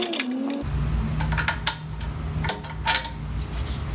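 Screwdriver backing a screw out of a motorcycle's metal tank apron, with scattered light metallic clicks and clinks as the screw turns and comes free.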